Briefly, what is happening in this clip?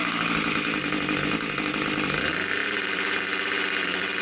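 Husqvarna T540 top-handle chainsaw's two-stroke engine running with the bar off, test-run after a worm gear replacement to check that it now oils.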